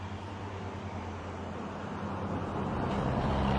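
A passing car: engine hum and tyre noise grow steadily louder toward the end as it approaches.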